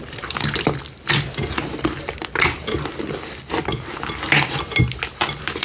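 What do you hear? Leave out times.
Hands squeezing and pressing slime, making sticky clicks and pops.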